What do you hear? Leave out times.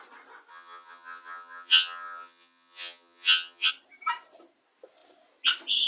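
Helmeted guineafowl flock calling while feeding.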